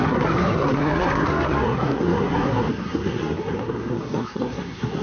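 Steady rumble of aircraft and ground-vehicle engines on an airport apron, with wind on the microphone. The rumble is loudest in the first half and eases off about halfway through.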